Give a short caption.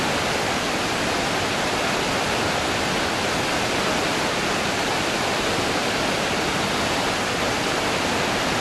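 Waterfall pouring into a rock pool, a steady rush of falling water together with the stream running over stones below it.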